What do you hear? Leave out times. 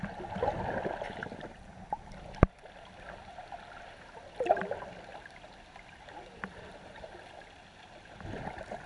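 Underwater sound heard through a GoPro's waterproof housing: a muffled, even water noise with scattered sharp clicks and knocks.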